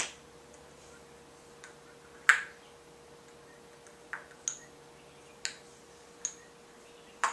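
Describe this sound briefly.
Irregular light clicks and taps of small toy parts handled in a child's hands, about twenty scattered through the stretch.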